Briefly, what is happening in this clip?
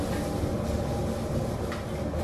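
Two metal spatulas scraping and clacking on a flat-top griddle as fried noodles are tossed, with the noodles sizzling, over a steady low hum.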